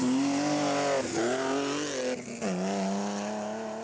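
BMW E30 rally car's engine revving hard as it accelerates out of a hairpin. The note climbs and falls back twice, about a second and two and a half seconds in, as it shifts up, then holds steadier as the car pulls away.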